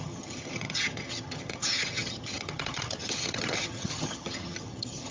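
A page of a picture book being turned by hand: paper rustling and scraping, with a cluster of sharp crinkles in the middle as the page flips over.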